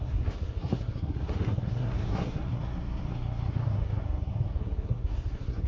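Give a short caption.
Motorcycle running steadily while being ridden over a rough, cracked concrete road: a constant low rumble, broken by frequent knocks and rattles from the bumps, a few of them louder.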